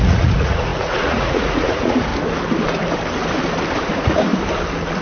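Small sea waves washing and trickling among shoreline boulders, a steady watery hiss. A faint low steady hum joins about halfway through.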